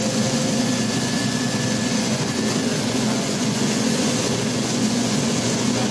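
Automatic rollover car wash machine running, its pumps and nozzles spraying foam and water over a car with a steady hiss and machine hum.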